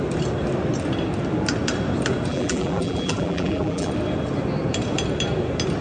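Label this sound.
hammer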